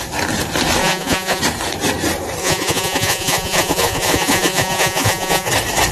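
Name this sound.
phone screen rubbing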